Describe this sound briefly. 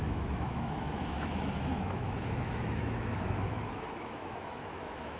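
City street traffic: a motor vehicle's engine runs close by with a low hum.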